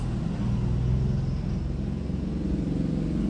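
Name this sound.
engine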